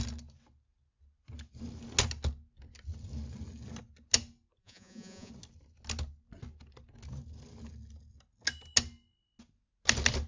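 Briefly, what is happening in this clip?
Typewriter keys striking in uneven bursts.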